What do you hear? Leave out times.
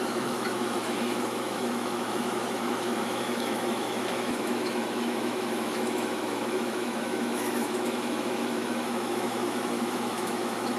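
Saltwater reef aquarium's circulating water, a steady rush and gurgle of flowing water with a steady low pump hum underneath.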